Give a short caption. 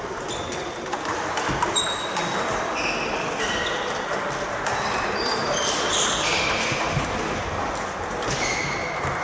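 Table tennis balls clicking off bats and bouncing on the tables in quick rallies on several tables at once, each hit a short sharp ping, echoing in a large sports hall.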